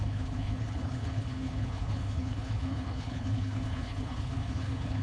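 Jeweller's polishing motor running with a steady hum, its buffing wheel spinning on a tapered spindle while coral beads are polished against it.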